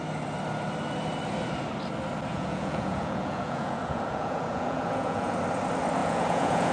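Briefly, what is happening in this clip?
Fire engine driving past.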